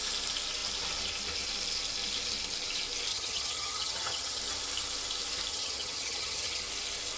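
Sliced onions frying in hot ghee in an aluminium pot, a steady hiss. A few sharp clinks come in near the end.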